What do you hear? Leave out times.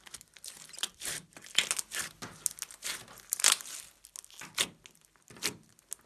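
Hands kneading and squishing a large lump of bead-studded slime, giving a run of irregular sticky crackles, squelches and small air-bubble pops.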